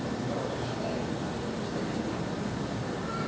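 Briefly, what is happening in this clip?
Audience applauding steadily, with voices mixed into the clapping.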